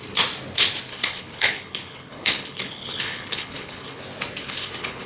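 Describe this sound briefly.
Hands pressing and patting a stiff chart-paper cutout flat against a wall: irregular sharp taps and paper crackles.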